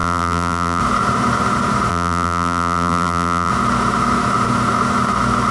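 Steady background hiss with a faint constant hum: room tone, with nothing being handled.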